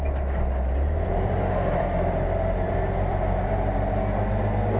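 UAZ-469 engine running under load, heard from inside the cabin while driving off-road; the revs rise a little about five seconds in.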